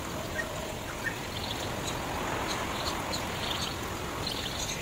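Steady low rumbling background noise, with faint short high chirps scattered through it.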